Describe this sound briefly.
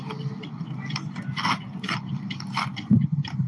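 Skate wheels rolling over outdoor pavement.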